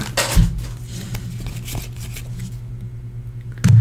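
Foil wrapper of a trading-card pack crinkling and tearing faintly as the pack is opened and the cards are slid out, in a few scattered rustles in the first second or so. A short thump just before the end.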